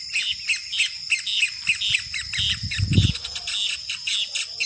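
Many small birds chirping rapidly over a steady high insect drone, with a brief low thump about three seconds in.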